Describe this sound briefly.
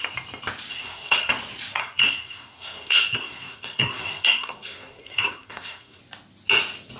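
Wooden rolling pin with handles rolling dough thin on a wooden board, with about a dozen sharp, irregular clacks as it is pushed back and forth.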